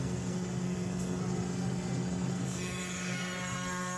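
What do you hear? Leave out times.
CNC woodworking machining centre running, its spindle cutting wood.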